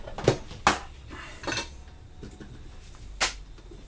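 Soldering tools being handled on a workbench as the solder reel and soldering iron are picked up: a handful of sharp, uneven clinks and knocks of small metal and plastic objects.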